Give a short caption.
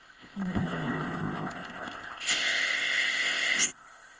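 A scuba diver breathing through a regulator underwater.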